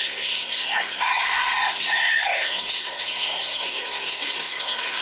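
Many caged parrots and other pet birds chirping and screeching together in a dense, high chatter. About a second in come a few louder calls that glide up and down.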